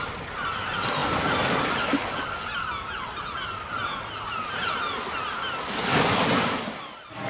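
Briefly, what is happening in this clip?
Ocean surf washing in.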